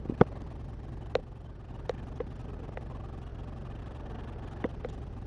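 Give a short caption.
Steady low hum of an aquarium air pump running, with several short, sharp clicks scattered through.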